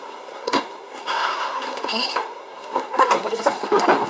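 Close-up eating sounds: chewing and mouth smacks, with scattered sharp clicks and a quick run of loud clicks and smacks in the last second and a half.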